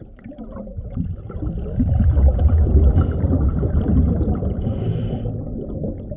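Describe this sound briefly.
Scuba diver breathing underwater through a regulator: three slow breaths, each a long rumble of exhaled bubbles ending in a short hiss.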